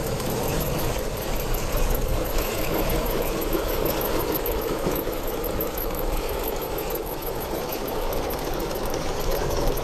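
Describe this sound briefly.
LGB G-scale model trains running on an outdoor garden railway: a steady hum and rattle of motors and wheels on the track, with a wavering squeal and a fast, faint, high ticking throughout.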